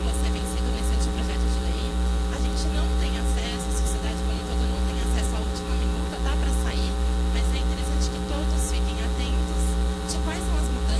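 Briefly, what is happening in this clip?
Loud, steady electrical hum with a ladder of overtones. Faint, indistinct voices sit underneath it.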